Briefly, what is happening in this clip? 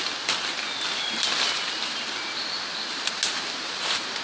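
Freshly cut leafy branches being handled and laid on the forest floor, with a few sharp twig snaps and cracks standing out over a steady background hiss.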